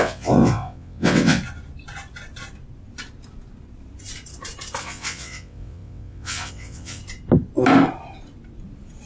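Brush and paint being worked on a canvas and a clear palette: irregular short scratchy strokes and scrapes, with a sharper knock or clink about seven and a half seconds in.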